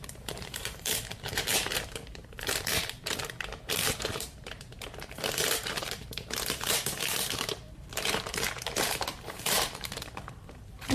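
A plastic packaging bag crinkling and tearing as it is pulled open by hand, in irregular crackly bursts.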